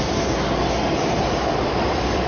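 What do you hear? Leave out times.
Steady low rumble inside an MTR M-Train metro car, with voices in the background.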